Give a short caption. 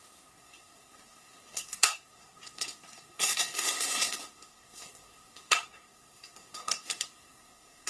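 Metal elevator push-button inserts (HM25 fixtures) being handled and fitted back into an aluminium panel frame: scattered clicks and light clinks of metal parts.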